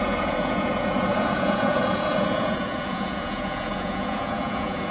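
Handheld gas torch blowing a steady flame up into the bottom of a charcoal chimney starter, lighting the brown paper packed under the charcoal.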